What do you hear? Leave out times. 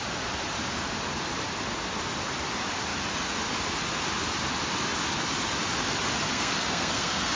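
Rushing water, a steady, even rush that grows slowly louder, as if it is being approached.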